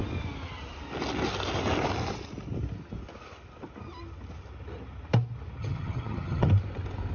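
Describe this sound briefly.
Mack rear-loader garbage truck's diesel engine idling and revving up and back down, the rev-ups that drive the packer hydraulics while trash is loaded into the hopper.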